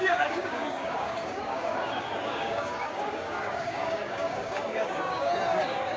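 A crowd of marchers talking and calling out at once, many voices overlapping in a steady babble.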